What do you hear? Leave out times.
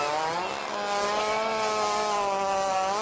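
Hippopotamus farting.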